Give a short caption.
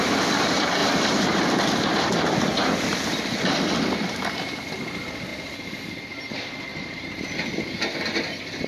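Bulldozer working.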